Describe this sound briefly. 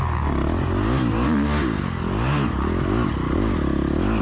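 Dirt bike engine revving up and down again and again as it is ridden hard along a wooded trail, heard from on board the bike.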